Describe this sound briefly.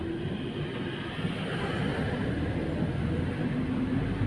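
Steady low rumble of a moving town bus, its engine and road noise heard from inside the bus.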